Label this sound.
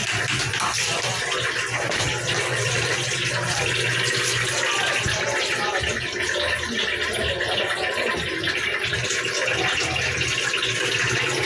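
running water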